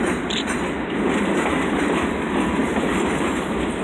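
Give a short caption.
Freight train of boxcars rolling past, a steady rumble and rattle of steel wheels on the rails, with a couple of brief, faint wheel squeals.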